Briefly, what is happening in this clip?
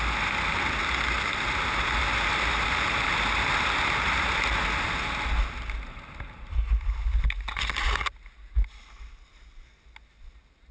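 Wind rushing steadily over the jumper's camera microphone during a parachute descent.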